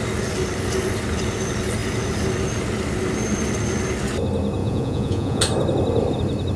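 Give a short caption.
Steady hiss of water steaming beneath a bamboo steamer of pumpkin.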